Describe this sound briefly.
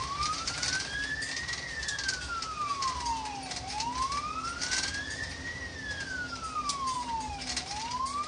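Fire engine's wailing siren heard from inside the cab of a CAS 20 Scania fire tender.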